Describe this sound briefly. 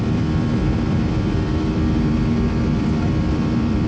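Steady cabin noise of a Boeing 737-300 climbing after takeoff: its CFM56 turbofan engines and the airflow heard from inside, with a low steady hum that swells and fades a few times.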